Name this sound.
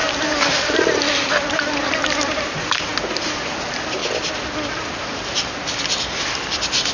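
insect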